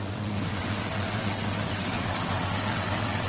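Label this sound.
washing machine drain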